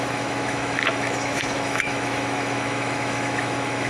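Reef aquarium pumps and protein skimmer running with a steady electric hum, broken by three short sharp clicks between about one and two seconds in.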